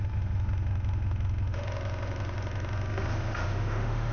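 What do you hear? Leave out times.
John Deere tractor engine starting.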